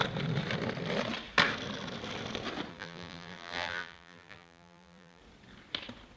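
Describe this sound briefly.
Skateboard wheels rolling on rough asphalt, a steady gritty clatter.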